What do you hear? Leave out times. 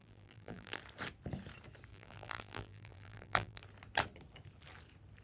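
Slime loaded with small foam beads being squeezed and kneaded by hand: irregular sticky pops, crackles and squelches, coming in clusters with short quiet gaps.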